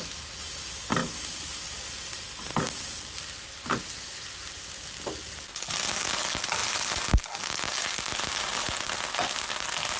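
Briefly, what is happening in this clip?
Eggplant pieces sizzling in hot oil in a nonstick frying pan.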